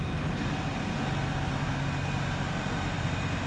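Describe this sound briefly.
LS compact tractor's diesel engine running at a steady speed as it back-blades snow with its front loader.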